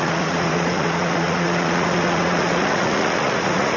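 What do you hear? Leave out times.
Formula Silverstone single-seater's 1.6 Ford Duratec four-cylinder engine running at speed on track, under loud wind rush at the cockpit.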